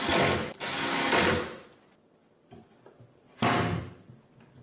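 Cordless drill driving screws into a cabinet door's concealed hinge: two short runs of about a second each. About three and a half seconds in comes a single sudden knock that dies away quickly.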